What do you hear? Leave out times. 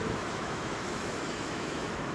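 Distant traffic and a tram crossing a road bridge: a steady hum of running vehicles.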